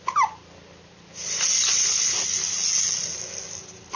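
A plastic baby rattle toy shaken for about two seconds, giving a high, hissy rattle. It is preceded by a brief high squeak that falls in pitch, near the start.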